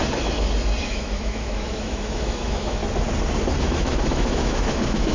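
Freight train of autorack cars rolling past at speed: a steady low rumble of steel wheels on the rails, with clickety-clack as the wheels cross rail joints.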